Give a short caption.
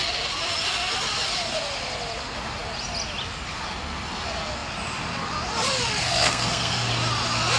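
Associated B5M 2WD electric RC buggy running laps on a dirt track. Its motor and gears whine, rising and falling in pitch as it speeds up, slows and passes, with tyre hiss on the dirt that swells and fades. A few sharp knocks come from landings or hits.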